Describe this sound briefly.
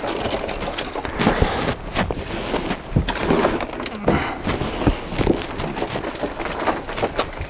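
Hands scooping and pressing loose compost into plastic root trainer cells: soft, irregular rustling and crumbling with scattered light knocks.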